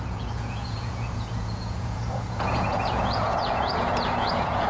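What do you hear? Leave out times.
Outdoor field ambience with small birds chirping in short high notes over a steady background hiss and a low hum.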